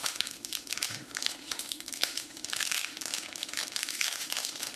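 Foil wrapper of a cricket trading card pack crinkling and crackling in the hands as it is handled and pulled open.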